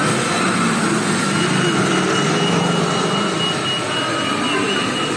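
Battery-powered children's ride-on car's electric motors whirring steadily as it drives across a tiled floor. A faint high pulsing tone joins about one and a half seconds in.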